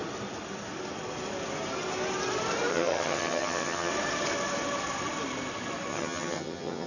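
New Holland NH2 hydrogen fuel cell tractor running with an electric whine: several tones rise together in pitch about one and a half seconds in, then hold steady.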